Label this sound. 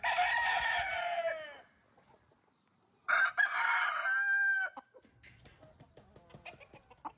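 rooster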